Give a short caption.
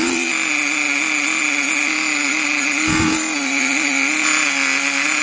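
Light metallic clicks of small pocket-knife parts being handled.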